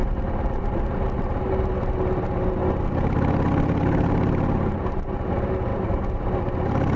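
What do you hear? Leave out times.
Harley-Davidson Sportster 883 (2000) air-cooled 883 cc Evolution V-twin running on the road through tapered mufflers fitted with baffles, heard from close beside the engine. The engine note is steady.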